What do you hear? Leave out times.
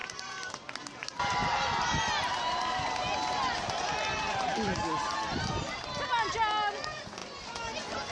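Many marathon runners' footsteps pattering on the road, with spectators' voices.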